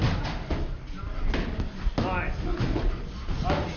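Boxing sparring: a run of sharp thuds and slaps from gloves striking and feet moving on the ring canvas, with a short shout about two seconds in.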